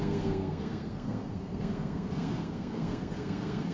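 Steady low background rumble of a large, busy indoor hall, with no single sound standing out. A man's voice trails off in a held syllable in the first moment.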